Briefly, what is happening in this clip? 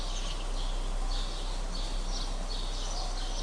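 Continuous high-pitched animal chirping in rapid, uneven pulses over a low electrical hum.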